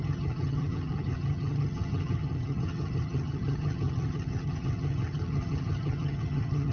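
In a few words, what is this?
truck engine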